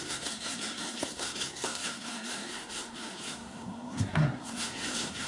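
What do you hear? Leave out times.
Shaving brush scrubbing soap lather onto a bare wet leg in quick, continuous strokes.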